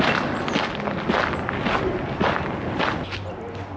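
Footsteps walking on a dirt-and-gravel path, a steady pace of about two steps a second.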